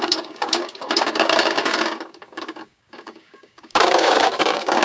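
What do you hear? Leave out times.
Two Beyblade spinning tops whirring in a plastic stadium, with rapid sharp clicks and clacks as they knock into each other and the stadium walls.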